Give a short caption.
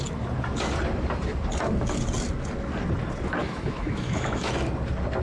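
Boat's engine humming steadily, with scattered knocks and clunks on deck and voices in the background.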